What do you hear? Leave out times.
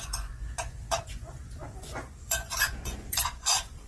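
Spoons clinking and scraping against china plates and a metal serving dish as people eat: scattered light clicks, a few with a short ring.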